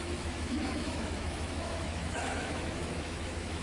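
Steady hiss with a continuous low hum, and one brief knock about two and a half seconds in.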